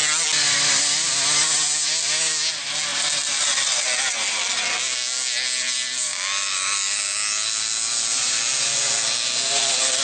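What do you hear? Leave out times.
Small two-stroke moped engines revving hard, their pitch rising and falling again and again as the riders accelerate and back off, with more than one engine heard at once.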